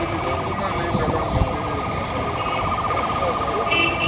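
Police siren wailing over people's voices and street noise, with a couple of low thumps about one and a half seconds in.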